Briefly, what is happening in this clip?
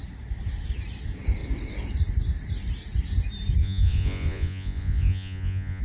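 Songbirds chirping and calling from the shoreline trees, many short high calls throughout.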